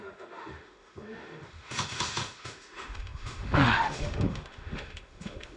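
A person's voice calling out briefly about four seconds in, with a falling pitch, among scattered short clicks and knocks.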